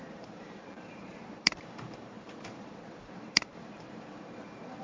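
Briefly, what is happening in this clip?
Computer mouse button clicks.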